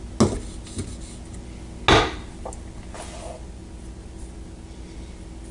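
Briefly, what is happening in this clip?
Metal espresso tools being handled: sharp clinks and knocks as a leveling tamper and portafilter are lifted and set down.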